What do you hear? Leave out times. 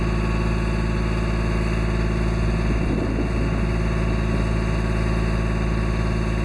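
The power unit of a Genie Z-45/25 articulating boom lift runs steadily while the boom is worked.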